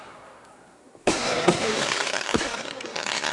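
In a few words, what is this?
fireworks cake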